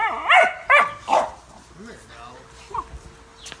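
A puppy barking: two short, sharp barks about half a second apart in the first second or so, then quieter.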